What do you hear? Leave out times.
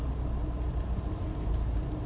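Steady low rumble of a car's engine running, heard from inside the cabin.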